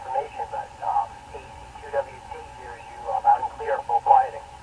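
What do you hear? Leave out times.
Another amateur radio operator's voice coming in over the repeater through the Yaesu FTM-400XDR mobile radio's speaker: narrow FM voice audio with the lows and highs cut off.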